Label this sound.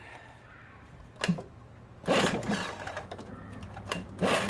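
outboard starter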